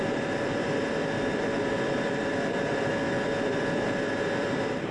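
BMW petrol engine running at a steady speed on a test bench, a constant hum with a few steady whining tones over it.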